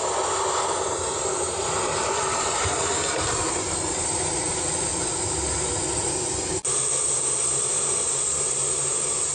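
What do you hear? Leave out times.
Aster gauge 1 live-steam DB class 01 model locomotive standing in steam, with a steady loud hiss of escaping steam.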